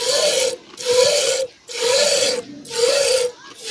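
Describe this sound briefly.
Hand-milking a goat into a small steel bowl.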